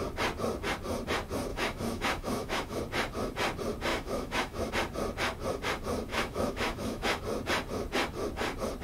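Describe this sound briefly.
Breath of fire.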